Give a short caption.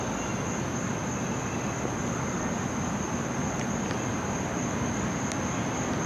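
Steady high-pitched insect chorus of crickets over a background hiss.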